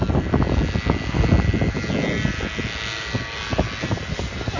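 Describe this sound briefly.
Antique two-stroke snowmobile engines racing, a steady engine drone over a heavy, uneven low rumble.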